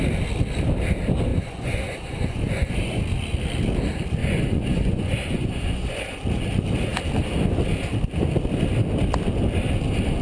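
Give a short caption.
Wind buffeting the microphone of a camera on a road bicycle at racing speed, a loud, gusting rumble, with the riding noise of the bike pack underneath.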